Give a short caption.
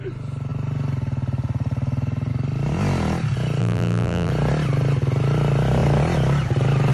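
Dirt bike engines revving.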